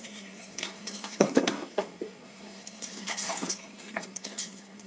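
Metal spoon clinking and tapping against steel bowls and spice containers in irregular short clusters, over a steady low hum.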